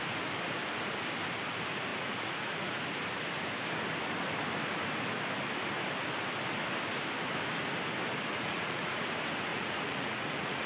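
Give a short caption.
Compressed air blasting out of a railway wagon's air-brake pipe through an opened angle cock.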